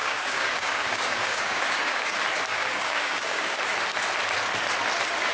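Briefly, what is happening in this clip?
Audience applauding.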